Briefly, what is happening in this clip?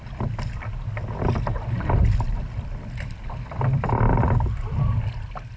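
Strong wind buffeting the bow-mounted microphone, a constant low rumble, while water rushes and splashes along the kayak's hull as it runs with wind-driven chop. Several louder surges of splashing and gusts come and go.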